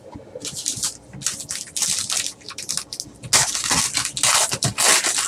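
Foil wrapper of a baseball card pack crinkling and tearing as it is ripped open by hand, in a run of short crackles that grow louder from about halfway on.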